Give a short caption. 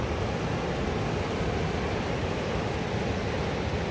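Steady rush of ocean surf on a beach.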